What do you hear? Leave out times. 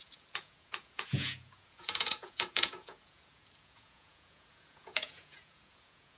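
Thin decorative tape being pulled and pressed around a wooden didgeridoo tube: bursts of sharp crackling clicks and rustles.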